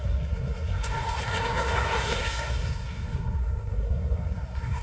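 RC mono speedboat's brushless electric motor whining at speed across the water. The whine jumps up in pitch about a second in, is loudest around two seconds, fades, then rises again near the end as the boat comes back, over a steady low rumble.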